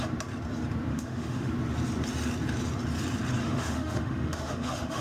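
Metal tongs stirring and scraping onions and mushrooms through a simmering gravy in a metal skillet, working the browned drippings off the bottom, with scattered clicks of the tongs against the pan over a steady rumble.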